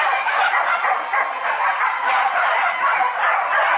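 A pack of wild-boar hunting dogs barking and yelping over one another without a break.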